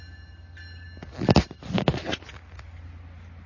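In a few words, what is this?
crossing bell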